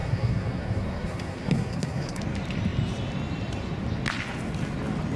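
Two sharp knocks of steel pétanque boules about two and a half seconds apart, a boule being thrown onto the gravel terrain and landing among the others; the second knock has a short ring after it.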